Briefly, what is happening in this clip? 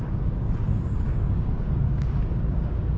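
Steady low rumble of outdoor city background noise.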